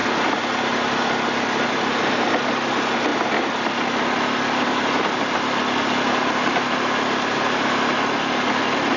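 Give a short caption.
ATV (quad) engine running steadily at a cruising speed, heard from on board the moving machine; its pitch stays nearly level throughout.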